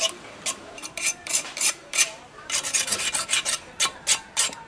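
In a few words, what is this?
scraping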